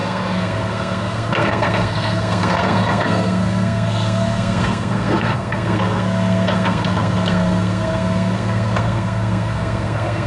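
Caterpillar 315C excavator's diesel engine running steadily, with a burst of knocks and rattling about one and a half to three seconds in as the bucket works into the dirt pile, and lighter scattered clicks after.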